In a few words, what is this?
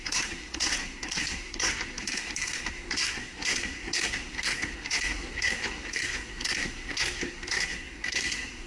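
ratchet wrench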